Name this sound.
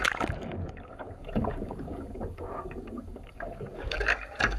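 kayak splash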